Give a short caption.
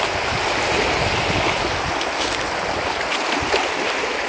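Small waves lapping and washing on a pebble lakeshore, a steady wash of water with a few faint clicks scattered through it.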